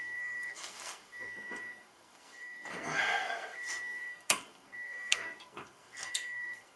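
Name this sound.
car chime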